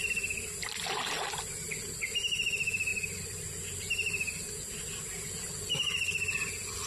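An animal calls four times with a short, rapid trill that falls slightly in pitch, each lasting under a second. A brief rush of noise comes about a second in.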